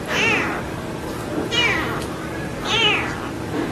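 Cat meowing: three short, high-pitched meows about a second apart, each rising then falling in pitch.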